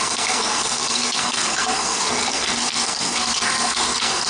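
Tap water running into a sink while a makeup brush is rubbed and rinsed on a silicone brush-cleaning mat, with small irregular splashes throughout.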